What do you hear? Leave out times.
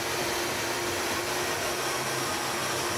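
Electric heat gun running steadily, a loud even rush of hot air over a low motor hum, blown onto a car bumper to speed the drying of fresh paint.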